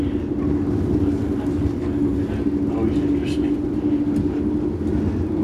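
Passenger train running, heard from inside the carriage: a steady low rumble with a constant hum over it.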